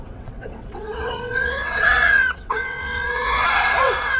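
A hog squealing in two long, steady, high-pitched squeals, with a short break about two and a half seconds in, while a donkey nips at it.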